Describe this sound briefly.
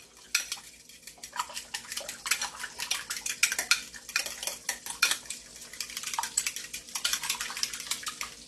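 Fork beating eggs and milk in a glass container: rapid clinks of the metal tines against the glass, in bursts with a couple of short pauses.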